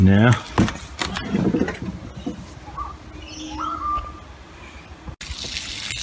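Mostly quiet outdoor background with a sharp click just under a second in and faint bird chirps around the middle.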